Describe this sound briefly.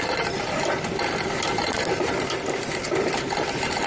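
Bicycle ridden over a rutted dirt track: tyre noise with frequent irregular rattles and knocks from the bike and its camera mount as it jolts over the bumps.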